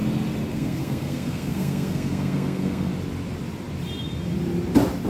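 A steady low rumble throughout, with a single sharp knock near the end.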